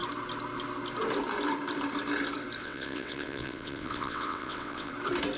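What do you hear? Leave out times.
Drill press running with a steady hum, its 3/8-inch bit boring holes through PVC pipe; the cutting noise swells several times as the bit goes into the plastic.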